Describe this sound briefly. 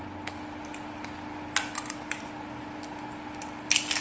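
Plastic L.O.L. Surprise Pets ball shell being handled and pried apart by hand.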